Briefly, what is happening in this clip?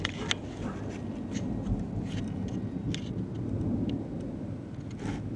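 Thunder rumbling after a close lightning strike.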